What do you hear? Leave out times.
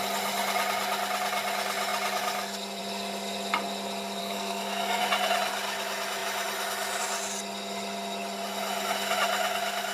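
Bandsaw running with a steady motor hum while its blade cuts through wooden boards, the cutting noise rising and falling in several stretches as the wood is fed through.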